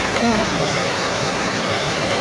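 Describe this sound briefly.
Steady rushing of a waterfall, an even wash of water noise at a constant level.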